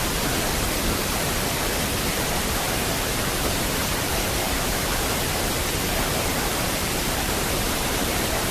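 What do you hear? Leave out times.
Steady, unchanging noise hiss spread evenly from deep rumble to high hiss: the masking noise bed of a subliminal affirmation recording.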